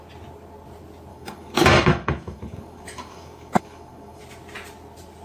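A loud bang with a short rattling tail about a second in, then a single sharp knock about two seconds later, over a low steady hum.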